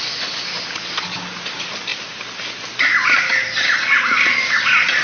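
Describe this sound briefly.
Wild birds calling.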